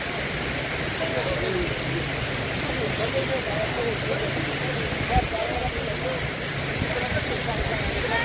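A jeep's engine idling with a steady low hum under the constant rush of a fast mountain river, with indistinct voices of a crowd.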